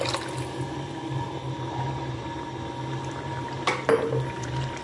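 Water just poured into a pan of chana and mash dal fried in ghee and spices, sizzling and bubbling as a spoon stirs it through. A brief knock, likely the spoon on the pan, about four seconds in.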